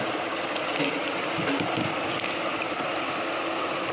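Steady background hiss with a few faint ticks and taps from pointed gourd being sliced on a boti blade and handled over a steel bowl.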